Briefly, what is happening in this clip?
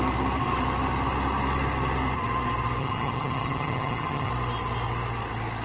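Mahindra 575 DI XP Plus tractor's four-cylinder diesel engine running steadily under load while it drives a rotavator tilling dry soil.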